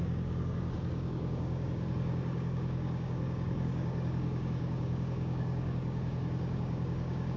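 International 300 tractor engine idling steadily, run to circulate a radiator flush through the cooling system.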